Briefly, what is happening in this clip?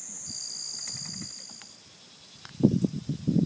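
Insects shrilling in two steady high tones.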